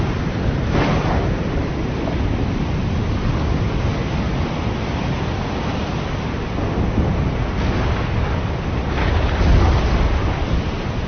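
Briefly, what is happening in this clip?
Steady heavy rain with thunder.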